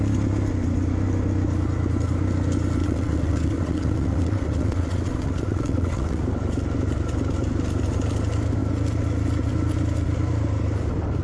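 Motorcycle engine running steadily at an even speed.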